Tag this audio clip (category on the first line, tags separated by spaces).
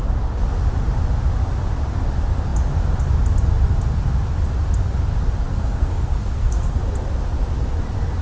Soundscapes > Nature
meadow field-recording raspberry-pi phenological-recording alice-holt-forest natural-soundscape soundscape nature